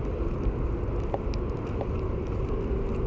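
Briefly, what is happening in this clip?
Steady city road traffic rumble, with a faint steady hum and scattered light clicks over it.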